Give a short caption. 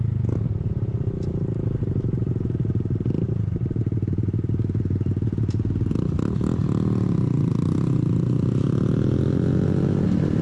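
Honda Grom's small single-cylinder engine running while riding, its pitch rising and falling repeatedly as the bike speeds up, backs off and changes gear.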